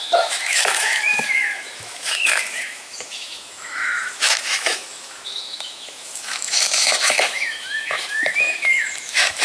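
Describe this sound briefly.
A knife cutting through raw lamb lung onto a wooden cutting board, each stroke a sharp knock at an irregular pace. Birds call in the background throughout.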